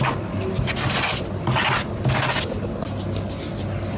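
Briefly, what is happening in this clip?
Hands pulling apart and handling soft, floured yeast dough on a wooden table, dividing it into pieces.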